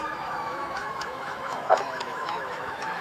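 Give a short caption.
A distant siren wailing slowly.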